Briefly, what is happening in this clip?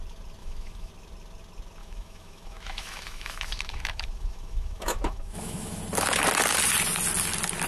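Car tyre rolling slowly over asphalt and crushing small objects, over the low rumble of the car's engine. Three bursts of crunching and crinkling.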